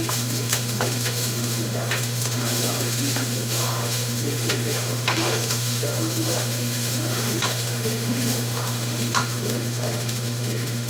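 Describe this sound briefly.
Garlic fried rice sizzling in a frying pan as it is stirred and turned with a spatula, with scattered sharp clicks of the spatula against the pan. A steady low hum runs underneath.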